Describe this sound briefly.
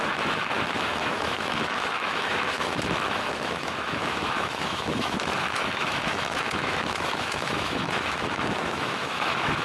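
Bicycle tyres rolling over snow: a steady crackling crunch, dotted with frequent small clicks and rattles.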